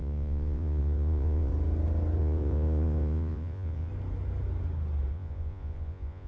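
Mercedes G63's M278 5.5-litre twin-turbo V8, heard from inside the cabin under acceleration. The revs climb for a few seconds, drop as the gearbox shifts up about three seconds in, and the engine gets quieter again near five seconds in. It is pulling smoothly, with no sign of its intermittent misfire.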